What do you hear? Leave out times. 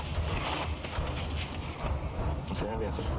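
Rocket artillery firing.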